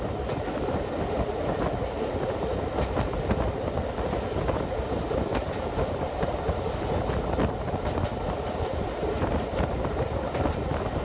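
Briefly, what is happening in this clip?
Steam train running, with a steady rumble and wheel clatter heard from an open carriage window.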